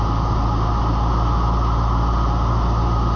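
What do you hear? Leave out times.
Cessna 172's piston engine and propeller droning steadily, heard inside the cockpit in flight.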